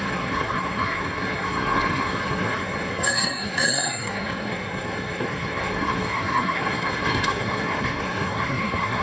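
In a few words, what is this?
train horn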